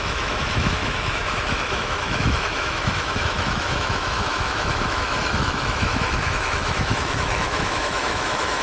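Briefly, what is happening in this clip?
Electric motor and gearbox of a WPL B16 1/16-scale RC truck whining steadily as it drives over dirt, with a low rumble underneath.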